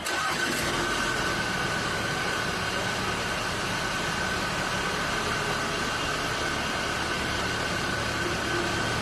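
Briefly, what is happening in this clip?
2018 Audi Q5's 2.0-litre turbocharged four-cylinder engine cold-starting.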